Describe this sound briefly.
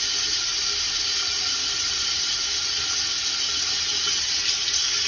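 Tap water running steadily into a sink.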